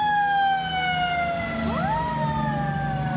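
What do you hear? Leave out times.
Fire truck siren wailing, its pitch slowly rising and falling.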